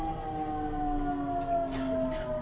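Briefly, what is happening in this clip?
373 series electric multiple unit's VVVF inverter and traction motors whining, heard from inside the motor car, with the whine sliding steadily down in pitch as the train slows, over a low rumble of the running gear.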